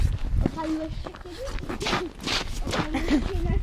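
Phone microphone rubbing and rustling against a jacket as it is carried, with a click about a second in, and quiet voices talking under it.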